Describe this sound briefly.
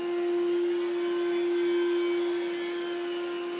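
Rotovac rotary carpet-extraction wand running over carpet under vacuum.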